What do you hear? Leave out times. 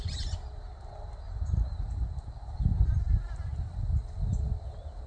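Small birds chirping in short bursts at a feeder.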